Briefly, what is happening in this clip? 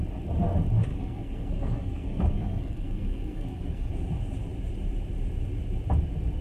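Steady low rumble of a moving passenger train, heard from inside the carriage.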